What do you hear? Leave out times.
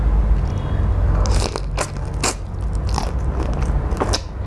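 Close-miked eating sounds from a person chewing shrimp pilau and fried fish eaten by hand.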